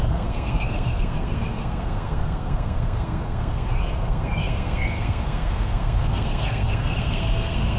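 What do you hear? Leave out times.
Outdoor ambience: small birds chirping and trilling again and again over a steady low rumble.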